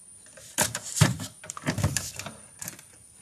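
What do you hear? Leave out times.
Hands handling a plastic Lego model.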